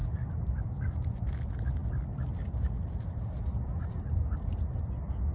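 White domestic ducks giving many short, scattered quacks, over a steady low rumble.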